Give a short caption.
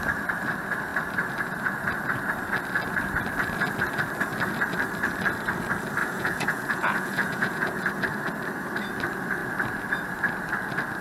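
Miniature 5-inch gauge live-steam locomotive running along the track, with a fast, even beat and a few sharp clicks.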